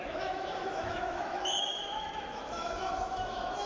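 A referee's whistle sounds once, a short steady high blast about halfway through. Around it are dull thumps of the wrestlers' bodies and feet on the mat, and raised voices.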